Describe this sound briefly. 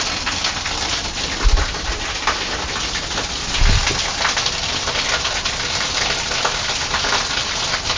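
Small waterfall splashing onto rocks.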